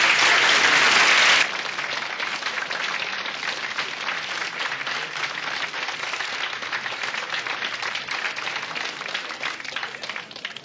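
Audience applauding, loudest for about the first second and a half, then dropping to a quieter level and slowly fading out near the end.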